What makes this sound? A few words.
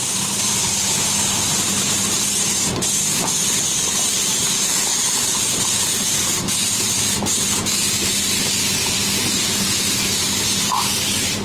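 spray bottle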